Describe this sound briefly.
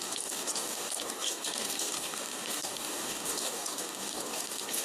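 Rain falling on an umbrella: a steady, dense spatter of small drop taps that keeps up without a break.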